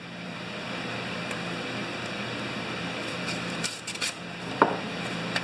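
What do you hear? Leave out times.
Paper envelope being unfolded and opened by hand on a workbench.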